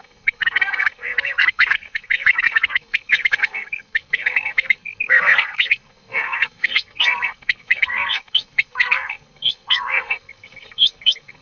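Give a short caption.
Common quail calling over and over in quick, overlapping phrases, a quail-call track of the kind played to lure quail for hunting.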